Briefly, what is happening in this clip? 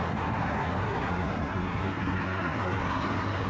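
Steady road traffic noise, swelling louder a few times as vehicles pass.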